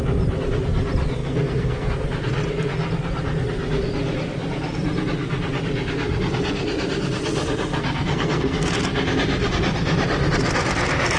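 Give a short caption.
Steam tank locomotive approaching with its exhaust beats growing steadily louder as it nears.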